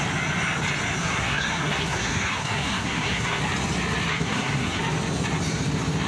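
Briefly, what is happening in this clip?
Engine-driven drum concrete mixer running steadily, with mix tumbling in the turning drum.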